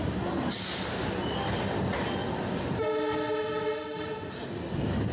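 Passenger train rolling slowly along a station platform, its wheels rumbling steadily, with a single train horn blast of about a second and a half in the middle.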